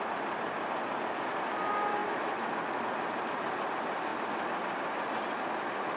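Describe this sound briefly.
A diesel transit bus's rear-mounted engine idling at a stop, a steady, even running noise from the engine compartment.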